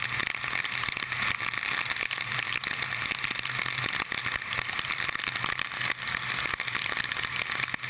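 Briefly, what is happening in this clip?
Car driving on a rain-soaked road in heavy storm rain, picked up by a hood-mounted camera: a steady rush of wind, rain and tyre spray, with a faint low engine hum underneath.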